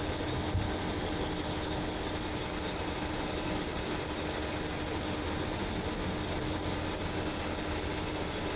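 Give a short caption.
A steady high-pitched whine, even and unchanging, with a fainter low hum underneath.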